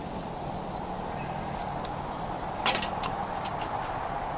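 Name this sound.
frying pan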